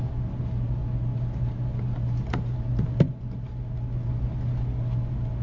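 Steady low background hum of room noise, with two sharp clicks about two and a half seconds in.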